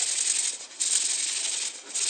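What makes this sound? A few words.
sanding block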